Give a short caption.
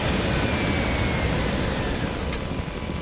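An engine-like motor whine.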